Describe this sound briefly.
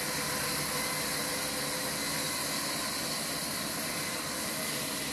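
Sawmill saw machinery running steadily while cutting wet logs, a constant mechanical drone with a high hiss.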